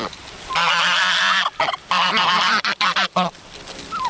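A group of Sebastopol geese honking over one another in loud, crowded bursts: one right at the start and a longer one about half a second in.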